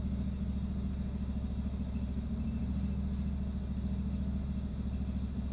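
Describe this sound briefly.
Drain jetter engine running steadily with a low drone, while water splashes and trickles as a hand works in a flooded drain channel.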